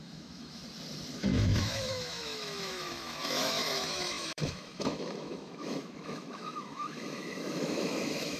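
A 1/8-scale RC buggy with a 2250kv brushless motor running over gravel, its motor whine falling in pitch over a couple of seconds. About halfway through there is a single sharp, loud impact crack, then fainter running and scraping noise.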